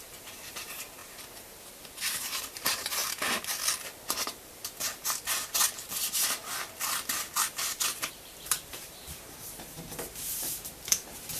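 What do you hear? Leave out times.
Scissors snipping through paper, in runs of quick cuts separated by short pauses.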